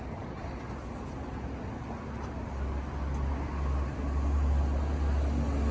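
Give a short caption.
City street traffic noise.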